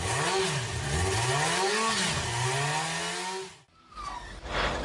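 An engine revved twice, its pitch rising and falling with each blip, then held at a steady higher speed before cutting off about four seconds in. A short, noisier sound follows near the end.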